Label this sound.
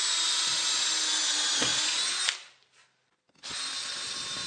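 cordless drill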